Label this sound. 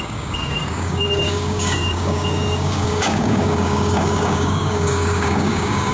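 excavator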